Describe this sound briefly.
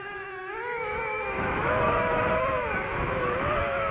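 DJI FPV drone's motors and propellers whining, several close tones at once.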